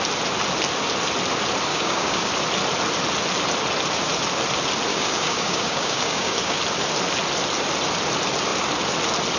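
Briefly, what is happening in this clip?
Steady, uninterrupted rain: an even patter of many drops that holds at one level throughout.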